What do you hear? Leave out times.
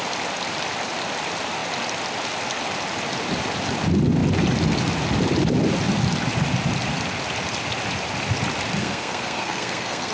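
Steady rain falling, an even hiss of drops.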